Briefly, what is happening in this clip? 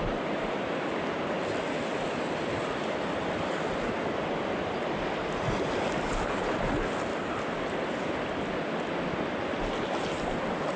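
Steady rush of a fast, shallow river running over a stony bed.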